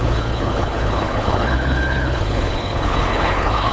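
Kawasaki Z800's inline-four engine running at low road speed while pushing a second motorcycle along, its low note shifting slightly, with steady wind and road noise.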